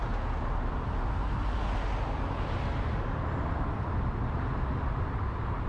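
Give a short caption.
Steady rumble of a vehicle driving through city street traffic.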